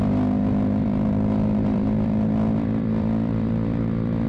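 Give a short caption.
Bajaj Pulsar RS200's single-cylinder engine running through an aftermarket Akrapovic exhaust while being ridden.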